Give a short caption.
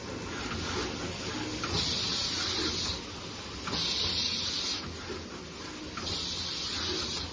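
Solar cell scribing machine running its automatic cycle.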